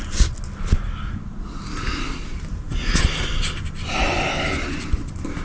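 Soft breathing close to the microphone, in a few airy swells, with one sharp click about a second in.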